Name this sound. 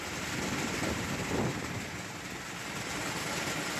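crane engine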